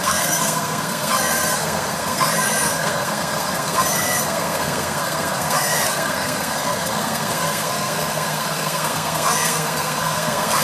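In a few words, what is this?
motor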